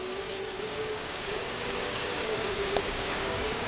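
A cat growling low over a feather teaser toy it has just caught, holding it in its mouth: one long, slightly wavering moan that runs on without a break.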